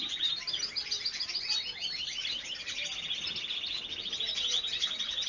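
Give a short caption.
Spanish Timbrado canaries singing: continuous fast, rolling trills of high notes.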